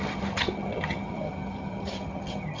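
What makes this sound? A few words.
milling machine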